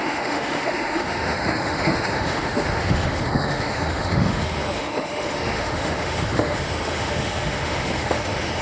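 Steady low rumble of a Volvo FMX road train hauling eight loaded trailers as it rolls by on a dirt road.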